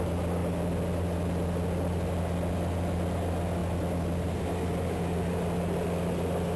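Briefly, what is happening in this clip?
De Havilland Canada DHC-2 Turbo Beaver's turboprop engine and propeller running steadily.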